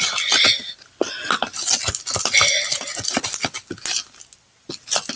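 Slime being squished and stirred by fingers in a small plastic tub while borax activator is worked in, giving irregular wet clicks and crackles, with two short pauses.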